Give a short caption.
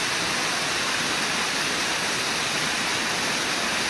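Rushing white water of the Brooks River, a steady, even rush with no breaks.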